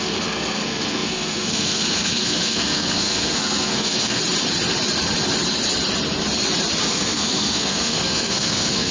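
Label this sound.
machinery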